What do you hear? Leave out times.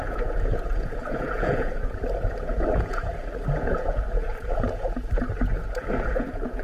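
Muffled sloshing and rushing of water heard through an underwater camera housing, with a low rumble and a few short knocks.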